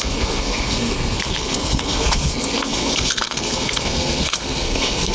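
Small fish flapping in a wet cast net on a boat floor: an irregular pattering of light slaps and ticks over a steady low rumble.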